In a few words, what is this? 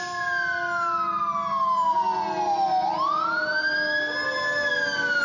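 siren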